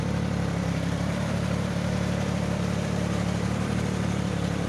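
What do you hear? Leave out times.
Vehicle engine running steadily at a near-constant speed, with a few small shifts in pitch.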